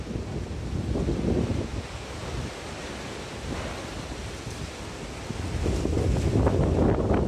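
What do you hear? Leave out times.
Storm wind gusting through trees and palms, with wind buffeting the microphone.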